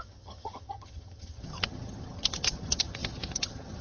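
Small campfire of sticks crackling, with many sharp pops over a low rumble, starting about one and a half seconds in. Before that there are only a few faint short chirps.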